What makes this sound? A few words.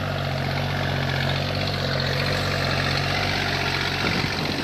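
tractor engine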